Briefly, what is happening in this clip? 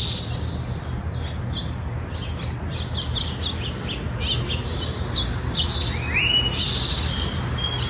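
Small songbirds calling around backyard feeders: many short, sharp chirps, some in quick runs, over a steady low background hum.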